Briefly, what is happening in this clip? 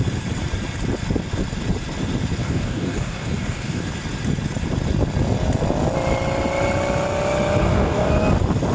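A BT80 80cc two-stroke motorized-bicycle engine running under way, with rumbling wind and road noise.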